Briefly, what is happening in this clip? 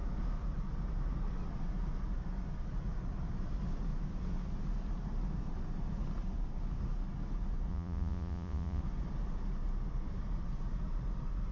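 Steady low rumble of a vehicle cruising at highway speed: road and wind noise, unbroken and even in level.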